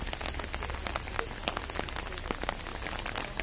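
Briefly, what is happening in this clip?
Light rain pattering, with many separate drops ticking.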